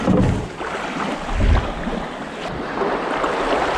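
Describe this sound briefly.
Small waves washing on the sand and wind on the microphone while a small boat is handled in shallow water.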